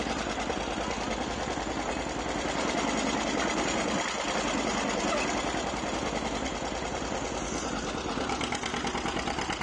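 Antique farm tractor engine working under load as it pulls a weight sled, its exhaust pulsing in a fast, even rhythm, a little louder between about two and a half and five and a half seconds in.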